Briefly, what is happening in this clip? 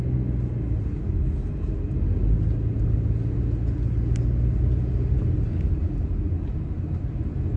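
Steady low rumble of a car's engine and tyres heard from inside the cabin while driving slowly.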